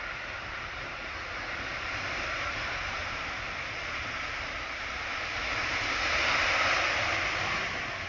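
Boeing 747 freighter's jet engines roaring as it rolls out along the runway after landing. The roar grows louder to a peak about six and a half seconds in, then eases off.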